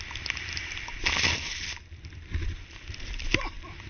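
Skis running through deep powder snow, heard from a helmet-mounted camera: a steady rumble of wind on the microphone, with a louder hiss of snow spray between about one and two seconds in.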